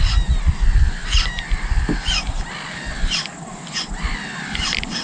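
Birds calling in short calls about once a second, over a low rumble from a spinning reel being wound.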